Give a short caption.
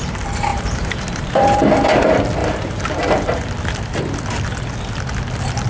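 Metal grill bars clanking and rattling as they are set one by one into the cookbox of a Weber Spirit E-210 gas grill.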